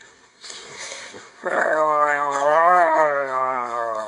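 A corgi growling in one long, loud, pitched growl of about two and a half seconds, rising slightly in pitch and falling back, while tugging on a rubber toy. Faint rustling comes before it.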